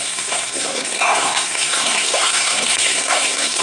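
Pointed gourds (patol) sizzling as they fry in hot oil in a kadai, with scattered clicks and scrapes of stirring. About a second in comes a short ringing clink, the loudest sound.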